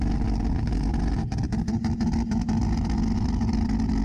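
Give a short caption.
A car engine revved and held at a steady high rev, with rapid crackling from the exhaust as it spits flames.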